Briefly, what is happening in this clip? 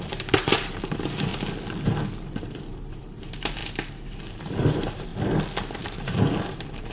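Dyed, pasted blocks of chalk being crunched close to the microphone: repeated, irregular crisp crunches and crumbling, with a few louder cracks. The chalk has turned crunchy and dusty rather than soft.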